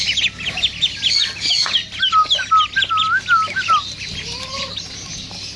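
Ducklings peeping rapidly and continuously in high chirps, with a quick run of lower calls from another bird in the middle and a light knock about one and a half seconds in.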